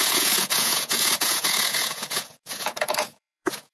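Glass beads pouring from a plastic bag into a tin can with a punched-hole bottom: a steady trickle of many small clicks for about two and a half seconds, then a few separate light clicks as the pour ends.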